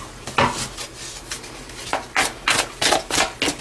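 A deck of Romance Angels oracle cards being shuffled by hand: one sharp slap about half a second in, then a quick run of card snaps and slaps through the second half.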